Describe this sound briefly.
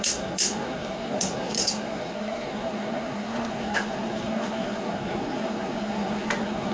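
Stick (arc) welding on a bicycle frame.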